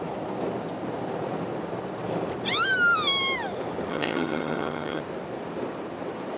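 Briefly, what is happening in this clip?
Automatic car wash working over the car, heard from inside the cabin: a loud, steady rushing rumble of water and machinery on the body.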